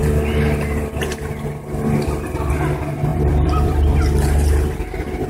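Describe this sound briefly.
A distant motor running with a low, steady hum, with wind rumbling on the microphone.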